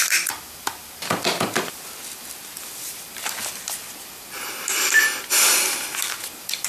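A mobile phone being handled and dialled: scattered short clicks of key presses and handling, soft rustling as it is lifted, and one brief beep about five seconds in.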